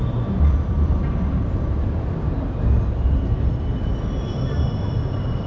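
Busy city street with people talking over a steady low traffic rumble, as a light rail tram draws near; from about two and a half seconds in its wheels give high, thin squeals.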